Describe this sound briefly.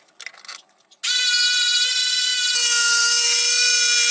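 Bosch jigsaw with a fresh blade cutting through thick oak, its motor running with a steady high whine. The sound breaks off abruptly several times and picks up again.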